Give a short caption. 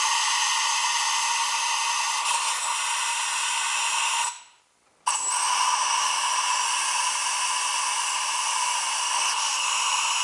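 Aerosol parts-cleaner spray hissing through a straw nozzle onto a motorcycle cylinder head, flushing cleaner foam out of the combustion chambers and valves to clear carbon.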